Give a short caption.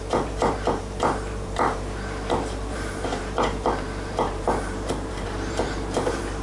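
Kitchen knife chopping garlic on a wooden cutting board.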